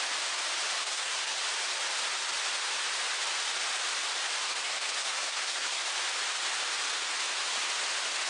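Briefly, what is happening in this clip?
Mountain stream cascading: a steady, unbroken rush of water.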